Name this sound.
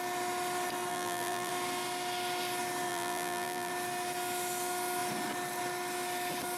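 vacuum cleaner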